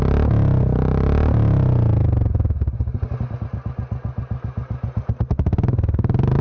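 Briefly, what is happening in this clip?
Royal Enfield Classic 350's single-cylinder engine running through an aftermarket Wild Boar silencer, revved up and down several times.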